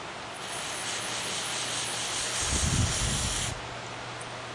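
Jet-spray aerosol can of Gum Out small-engine carburetor and choke cleaner spraying onto a blower carburetor. A short spray ends just after the start, then a longer hiss of about three seconds cuts off sharply, with a low bump near its end.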